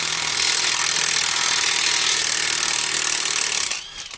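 Cordless impact wrench hammering continuously on a 21 mm socket, loosening a front brake caliper carrier bracket bolt; it stops near the end.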